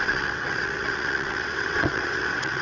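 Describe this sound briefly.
Dirt bike engine running while riding a trail, its pitch rising and falling as the throttle opens and closes. Several sharp knocks and clatters come in clusters along the way.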